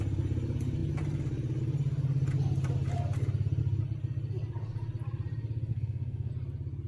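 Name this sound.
motorcycle engine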